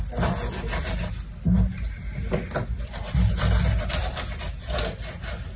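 Small knife cutting raw perch fillets on a countertop: faint scraping and soft taps of the blade, with a louder knock about one and a half seconds in.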